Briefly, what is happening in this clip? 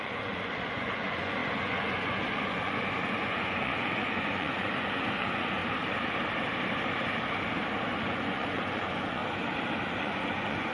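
Stream water rushing over a rocky ledge in a small cascade.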